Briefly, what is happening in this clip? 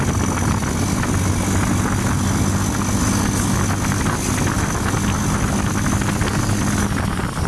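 A vehicle's engine running at a steady speed while driving along a paved road, a continuous low hum under rushing road and wind noise heard from on board.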